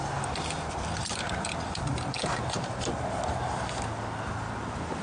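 Scattered metallic clicks and clinks of hand-work at the oil cooler line's quick-release connector on a Suburban, fixing an oil leak, over a steady low hum.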